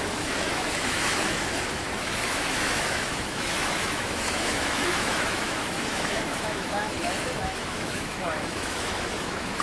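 Small waves washing against a rocky shore, with wind buffeting the microphone: a steady rushing noise that swells and eases every second or so.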